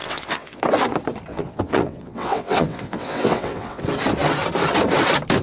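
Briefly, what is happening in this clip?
OSB roof sheathing panels scraping and knocking against the roof edge and decking as they are hauled up and handled, irregular rubbing with sharp wooden knocks.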